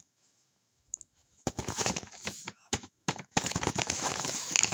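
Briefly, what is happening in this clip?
Paper crinkling and rustling as a handmade paper blind bag and a crumpled paper sheet are handled. It comes in three bouts, with single light clicks in between.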